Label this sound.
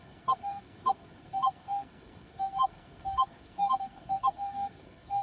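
metal detector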